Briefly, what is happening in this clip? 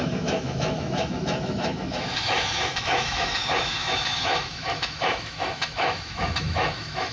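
Steam chuffing from a model London Transport pannier tank's DCC sound decoder (ESU LokSound V4 Micro with the Wheeltappers LT pannier sound file) through its small onboard speaker. Quick, even chuffs run over a low rumble.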